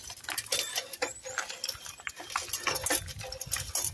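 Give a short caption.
3-ton hydraulic floor jack being pumped to raise the front of a pickup truck: irregular clicks and knocks from the jack and handle.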